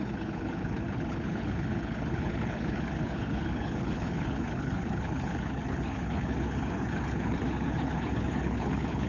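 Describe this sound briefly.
John Deere tractor's diesel engine running steadily.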